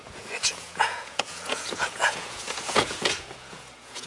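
Irregular plastic knocks, clicks and scrapes as a car's heater blower housing is pushed and wiggled into place under the dashboard to seat it on its locating pins.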